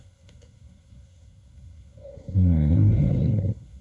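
A man snoring in his sleep: one loud, deep snore lasting just over a second, beginning past the halfway point.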